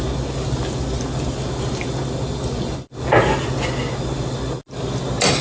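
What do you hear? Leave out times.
A few light metal clinks of a spoon against a stainless steel stock pot of simmering soup and its lid, over a steady low hum.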